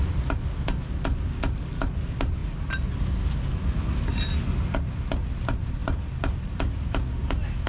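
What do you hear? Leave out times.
Steel meat cleaver chopping roasted pork on a thick round wooden chopping block.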